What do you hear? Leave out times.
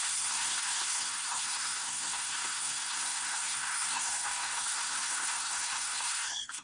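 Bathroom sink faucet running a steady stream of water into an open drain, which takes it freely after a baking soda and vinegar clearing.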